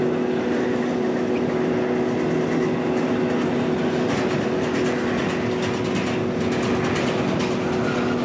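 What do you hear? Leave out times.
Double-stack intermodal container cars rolling past on the rails: a steady, even rumble of wheels with a steady hum under it.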